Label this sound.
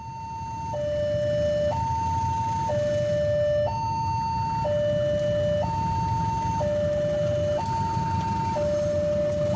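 level crossing alarm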